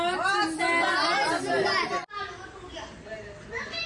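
Several people's voices talking over one another. They cut off suddenly a little over two seconds in, and quieter voices follow.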